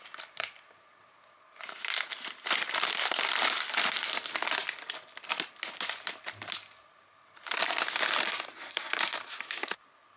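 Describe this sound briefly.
A foil-lined snack bag of Chheda's Small Bhakarwadi crinkling as it is handled. The crinkling comes in several bursts.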